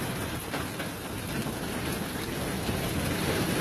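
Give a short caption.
Heavy rain and hail pelting down in a thunderstorm: a dense, steady patter of stones and drops striking hard surfaces.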